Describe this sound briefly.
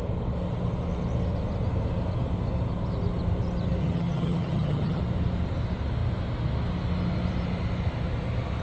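Jet engines of a Boeing 737-800 airliner running at low taxi power as it turns on the runway: a steady low hum.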